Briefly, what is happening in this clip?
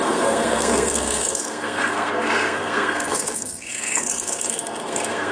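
Ajax pillar drill running with a steady motor hum while a twist drill bores holes through mild-steel valve chest covers, with scratchy cutting noise from the bit.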